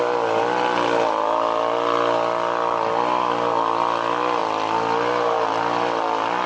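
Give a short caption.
Can-Am ATV's V-twin engine revving hard as it ploughs through deep mud, the note rising and falling with the throttle.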